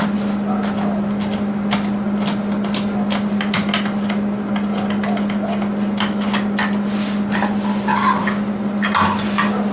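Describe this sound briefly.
Scattered light metallic clicks and clinks as the parts of a Benelli Argo E rifle are handled and its fore-end cap is unscrewed, over a steady low hum.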